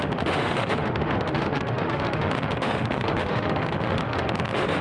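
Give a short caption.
Moped-class scooter riding at steady speed, its engine and CVT drive (fitted with a larger performance front variator and 8 g rollers) buried under loud, constant wind rushing over the handheld phone microphone.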